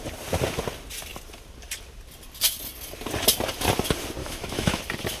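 Rustling and scattered light knocks and clicks from handling a caught walleye and gear, with clothing fabric rubbing.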